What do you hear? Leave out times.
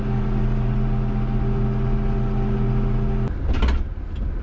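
Kubota tractor's diesel engine running steadily, heard from inside the cab.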